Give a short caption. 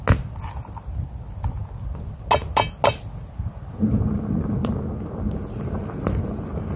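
A knife chopping on a wooden cutting board.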